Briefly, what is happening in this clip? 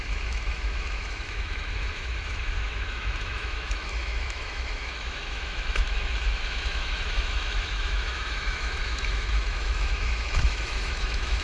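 Wind buffeting the camera microphone over the hiss and crackle of drift trike wheels rolling and sliding on asphalt, with a faint steady whine from the Magic Pie 3 electric hub motor.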